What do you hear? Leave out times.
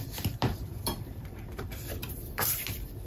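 Tip of a liquid-glue bottle rubbing and scraping across a sheet of patterned cardstock as glue is spread over it, with paper rustling and light taps as the sheets are handled.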